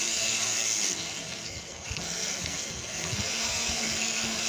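Handheld rotary tool with a bullet-nose diamond bit grinding into wet stone, a steady whine. About a second in the grinding eases off and goes quieter for a couple of seconds, then picks back up; the tool is vibrating a lot, and the bit is backed off so as not to crack the rock.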